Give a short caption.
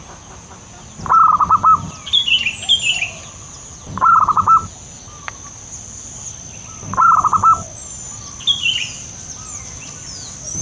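Zebra dove (perkutut) cooing.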